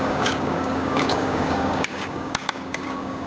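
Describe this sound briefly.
Sounds of people eating with spoon and fork: irregular light clicks and scrapes of cutlery on plates, with chewing, over a steady background hum.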